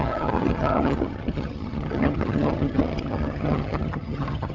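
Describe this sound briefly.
Bicycle ridden along a rough trail: tyres rolling over uneven ground with frequent knocks and rattles from the bike, and wind rumbling on the microphone.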